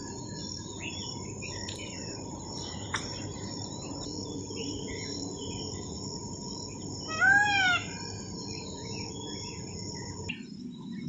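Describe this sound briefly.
Many small birds chirping in a dawn chorus over a steady high-pitched drone.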